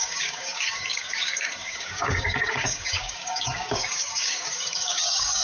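Tap water running into a stainless steel sink while a clear plastic container is rinsed under the stream. A cluster of knocks and splashes comes about two seconds in, and another shortly after.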